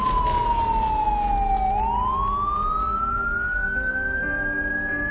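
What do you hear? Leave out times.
Wailing siren.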